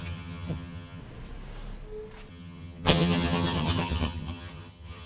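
A vehicle engine bursts into sound about three seconds in, sudden and loud for just over a second before fading, over a steady low hum.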